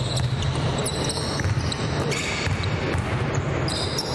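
Several basketballs bouncing on a hardwood court in a repeated patter, with sneakers squeaking a few times on the floor, echoing in a large sports hall.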